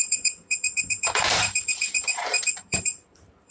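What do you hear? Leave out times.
Piezo buzzer on a homemade Arduino measuring tool giving short high beeps at irregular intervals, at times in quick runs.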